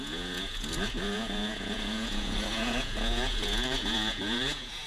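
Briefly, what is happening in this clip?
KTM dirt bike engine revving up and down again and again as the bike is ridden over rough ground.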